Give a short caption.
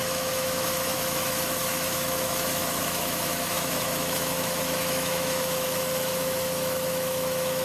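Compressed air blasting from a long blow wand on a service truck's air hose.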